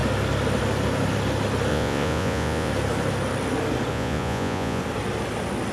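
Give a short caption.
Farm tractor's diesel engine running steadily under load as it pulls a tiller through a flooded, muddy rice field.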